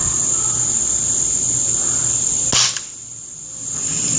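A single shot from a Daisy BB gun: one sharp crack about two and a half seconds in.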